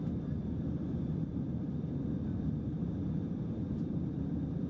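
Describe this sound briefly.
Steady jet airliner cabin noise in flight: engine and airflow noise heard from inside the passenger cabin, with a faint steady high whine above it.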